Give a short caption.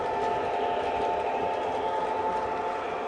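O gauge model diesel locomotive and passenger cars running on three-rail track: a steady motor whine with a faint rolling clatter of wheels on the rails.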